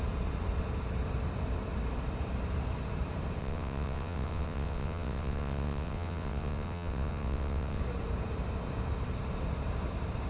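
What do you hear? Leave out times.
Steady outdoor rumble and hiss, heaviest at the low end, with no distinct events.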